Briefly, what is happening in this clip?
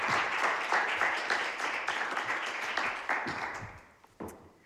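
Audience applauding.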